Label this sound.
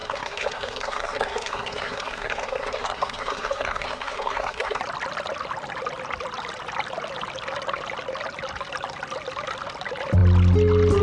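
stream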